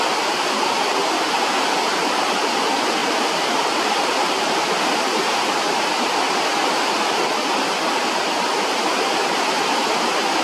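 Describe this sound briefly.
Rushing river water, a steady, unbroken hiss and rumble of fast water running over rocks.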